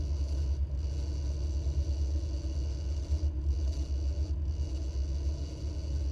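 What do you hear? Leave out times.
Fishing boat's engine running steadily while underway: an even, low drone with a steady high whine above it.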